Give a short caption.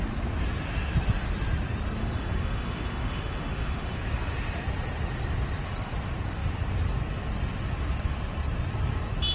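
Boeing 737 jet engines at takeoff power: a deep, steady rumble that fades gradually as the airliner rolls away down the runway. A fast, high chirping runs through it.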